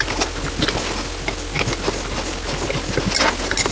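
Light, irregular clicks and taps of small metal screws being handled and driven as a tiny adapter is fastened onto a laser engraver's head with M3x6 screws.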